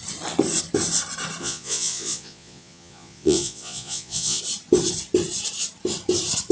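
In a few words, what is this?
whiteboard marker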